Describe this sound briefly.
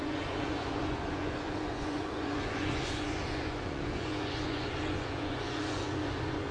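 Steady hum of a multirotor drone's motors and propellers.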